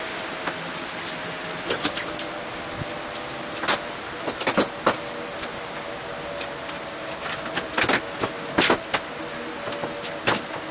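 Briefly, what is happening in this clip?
Irregular clicks and knocks of metal F-clamps and bar clamps being set and tightened on a wooden glue-up, over a faint steady hum.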